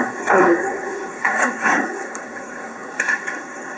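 A few short knocks and rubbing noises from a plastic plug-in charger and its cable being handled against a welding machine's metal chassis, the loudest knock about half a second in.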